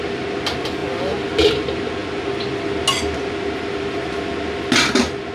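A metal wok being handled on a gas stove, knocking and clattering several times, with the loudest clatter about four and a half seconds in, over the steady hum of a kitchen range hood fan.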